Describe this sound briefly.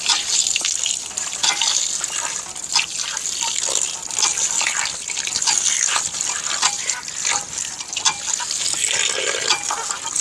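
Water running from a hand-pump spout and splashing into a bowl as raw chicken is washed, with irregular drips and clicks.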